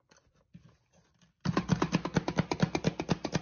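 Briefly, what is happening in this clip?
Hand-operated food chopper chopping cilantro.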